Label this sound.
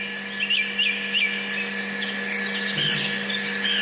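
electric motor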